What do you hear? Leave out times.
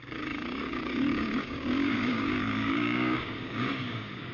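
Suzuki RM-Z450 four-stroke single-cylinder motocross bike engine revving hard and easing off in repeated surges as it is ridden round the track.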